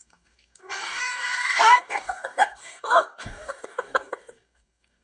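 A cat yowling while it eats a lickable puree treat: one long drawn-out call starting about half a second in, then a string of shorter rising meows and yowls.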